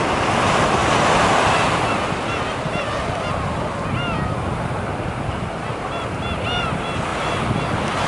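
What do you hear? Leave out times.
Waves breaking and washing up a sandy beach.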